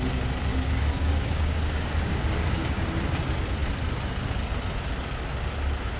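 A motor vehicle's engine idling and running at low revs, a steady low rumble over street noise.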